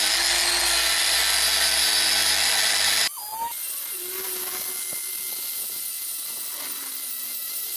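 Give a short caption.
Handheld rotary tool with a sanding disc grinding a wooden boat-mold block into shape.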